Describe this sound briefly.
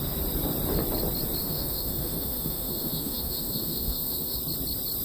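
Night insects chirping in a steady, evenly pulsing trill.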